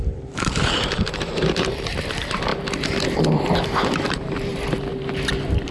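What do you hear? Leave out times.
Shirt sleeve rubbing and knocking against the camera.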